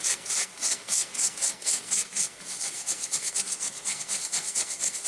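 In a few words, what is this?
brush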